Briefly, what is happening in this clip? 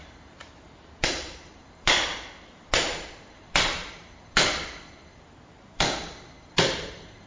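A meat cleaver chopping through a rack of ribs into a wooden tree-trunk butcher's block.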